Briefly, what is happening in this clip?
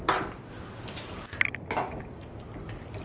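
Spoon stirring raw prawns coated with spices and their released water in a pot: four short, wet stirring strokes with light knocks of the spoon against the pot.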